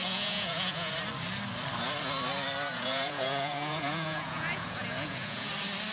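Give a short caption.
Several small youth dirt bike engines running and revving, their pitch rising and falling as the riders go through the course, mixed with spectators' voices.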